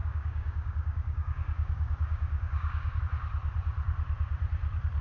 Field, Taavi Tulev, Average day at summer